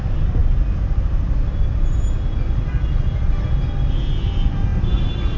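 Suzuki SF motorcycle running at a crawl in slow city traffic, a steady heavy low rumble, with faint horns from surrounding traffic around the middle.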